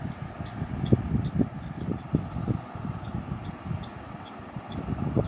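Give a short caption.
Chili-flake shaker jar being shaken over a plate: a run of small irregular clicks and taps over a steady low rumble.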